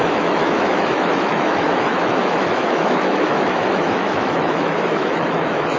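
Steady rushing of sewer water flowing through the channel beside the walkway, an even noise that does not change.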